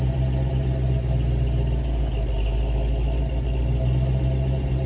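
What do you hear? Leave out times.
A large engine idling with a steady low rumble that holds even throughout.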